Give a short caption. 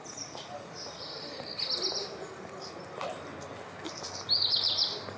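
Small birds chirping in short high, trilled bursts.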